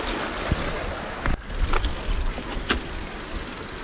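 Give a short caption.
A rocky mountain stream rushing steadily over rocks, with low rumbles of wind on the camera microphone and a few sharp knocks and clicks of the mountain bike being worked over the rocks.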